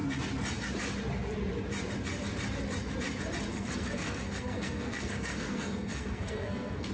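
The edge of a farrier's rasp scraping back and forth across a cured HoofCast on a horse's hoof in repeated strokes, cutting a score line through the cast to take it off.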